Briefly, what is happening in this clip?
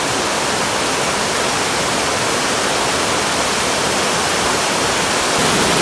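Small waterfalls and cascading creek water rushing over rocks.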